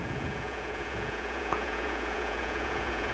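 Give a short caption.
Steady low hum with a hiss over it, growing slowly louder.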